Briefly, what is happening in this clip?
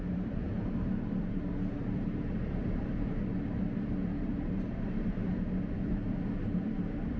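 R160 subway train pulling out of a station and running into the tunnel, heard from inside the car: a steady low rumble and hum with a faint high whine that rises slightly.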